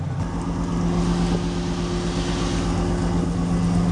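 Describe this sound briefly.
A boat engine idling.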